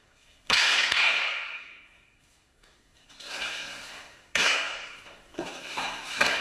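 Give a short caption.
Hatchet chopping into the dark wooden legs and rails of a broken-up chair.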